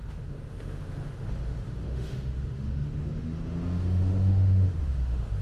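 A motor vehicle's engine accelerating close by: a low rumble whose pitch rises steadily and grows louder, then drops off sharply about five seconds in.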